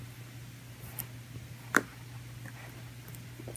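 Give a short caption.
Weimaraner puppy gnawing on a bully stick: faint, irregular clicks and crunches of teeth on the chew, a few sharper than the rest, over a low steady hum.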